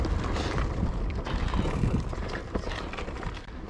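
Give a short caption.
Mountain bike riding a rough dirt trail: tyres rolling and crunching over the ground, with the chain and frame rattling over bumps and wind rushing across the action camera's microphone.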